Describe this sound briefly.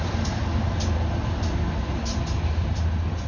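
Freight trains rolling past at close range.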